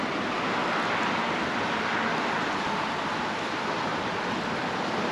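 Steady rushing noise of wind and traffic passing on the highway bridge, with no single sound standing out.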